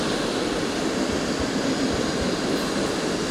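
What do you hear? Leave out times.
Passenger train hauled by a PKP EP08 electric locomotive arriving and rolling past close by.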